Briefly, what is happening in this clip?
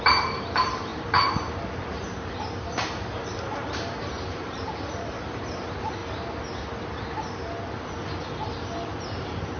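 Small birds chirping repeatedly in the background over a steady hiss.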